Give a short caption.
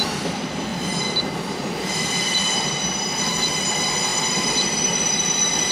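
Freight cars of a CN train rolling slowly past, with steady wheel-on-rail rumble.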